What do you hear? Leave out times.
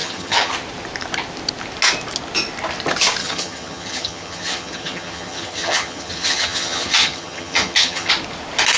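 Ragdoll cat crunching dry kibble from a ceramic bowl.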